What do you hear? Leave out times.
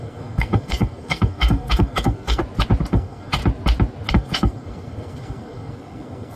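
Kitchen knife chopping cucumber on a wooden cutting board.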